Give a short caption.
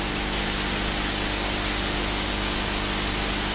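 Steady loud hiss with a constant hum of several steady tones underneath, unchanging throughout: system noise on an ROV survey recording, with no distinct events.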